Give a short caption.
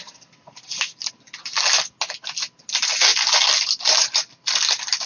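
Foil wrappers of 2018 Bowman Jumbo baseball card packs and the box's cardboard crinkling and tearing as the box is opened, the packs handled and one pack torn open.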